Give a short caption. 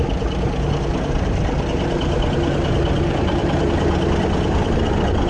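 Peterbilt 352 cabover's diesel engine idling steadily.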